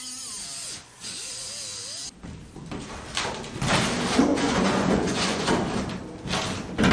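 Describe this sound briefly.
Pneumatic cutoff wheel whining with a wavering pitch as it cuts through the Nova's steel roof skin.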